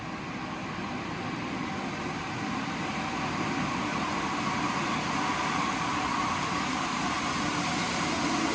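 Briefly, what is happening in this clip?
Alstom NS-16 metro train moving along an underground station platform: the rumble of steel wheels on rail with the whine of its traction motors gliding in pitch.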